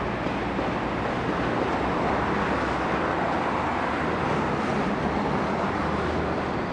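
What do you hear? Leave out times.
Locomotives moving through a rail yard: a shunting locomotive hauling coaches with a humming motor whose pitch shifts, over a steady rumble of rail and yard noise.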